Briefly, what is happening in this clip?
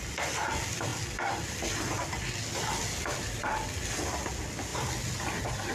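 A spoon stirring and scraping a thick masala paste as it fries in a steel pan: irregular clicks and scrapes of the spoon against the metal over a steady sizzle.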